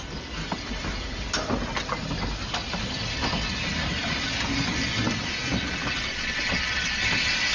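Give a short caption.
Narrow-gauge saddle-tank steam locomotive Barber moving slowly over the track: a steady rumble with many metallic clicks and knocks from the wheels and rail joints.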